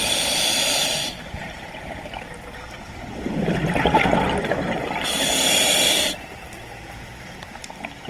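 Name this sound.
scuba regulator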